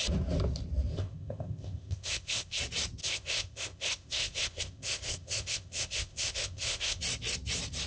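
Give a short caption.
Brushes scrubbing soapy lather over a white leather sneaker in quick, rhythmic back-and-forth strokes.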